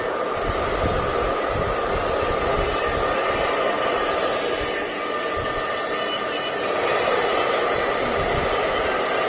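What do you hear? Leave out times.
Handheld electric hair dryer running steadily with a whooshing blow of air and a faint whine.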